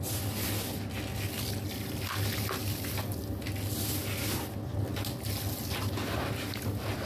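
Red sand crumbling into a bowl of water, with soft fizzing and crackling as the dry clumps soak and a few sharp drips about two and a half seconds in. A steady low hum runs underneath.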